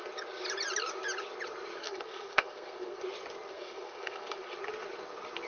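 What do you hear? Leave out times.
Collapsible plastic storage crates being handled and unfolded: hard plastic clicking and snapping as the folding sides lock into place, with scattered squeaks and rattles of plastic against plastic.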